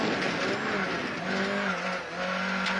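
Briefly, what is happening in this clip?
VW Golf GTI rally car's engine heard from inside the cabin, held at high revs at a fairly steady pitch while driving flat out on a gravel stage.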